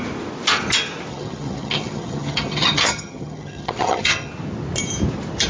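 Metal clinks and rattles as the steel hitch-mounted cargo rack's hardware is handled at the trailer hitch receiver: about seven sharp knocks spread over several seconds, a few ringing briefly.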